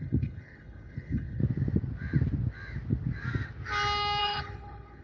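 Crows cawing repeatedly over low bumps and rumbles from the phone's microphone as it is carried. About three and a half seconds in, a train horn sounds once for nearly a second on a single steady note, the loudest sound.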